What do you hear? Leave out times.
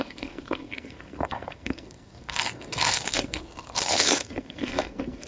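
Close-miked chewing of a mouthful of shumai pork dumplings, a dense run of wet mouth clicks.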